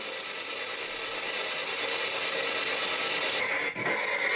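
P-SB7 spirit box sweeping through the radio band, giving a continuous hiss of static. A high whistle joins it about three seconds in.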